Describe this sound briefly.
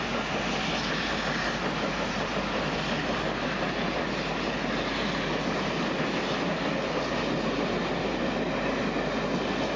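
Double-headed steam train, an A1 Pacific and a GWR King class 4-6-0, departing with its coaches. Loud, steady running noise of the working locomotives and the coach wheels rolling and clattering over the rail joints as the train passes.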